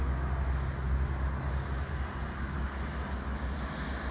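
Steady outdoor background noise with a low rumble throughout and no distinct event.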